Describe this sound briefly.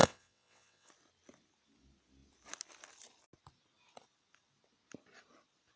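Scattered crackling and crunching of dry leaves and grass.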